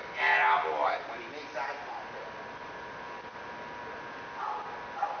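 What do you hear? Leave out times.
A dog yipping and whining in short bursts, mixed with a man's distant, muffled voice, over a faint steady high hum.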